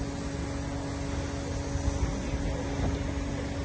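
BMW 318Ci convertible's electro-hydraulic soft top raising, its pump motor giving a steady hum.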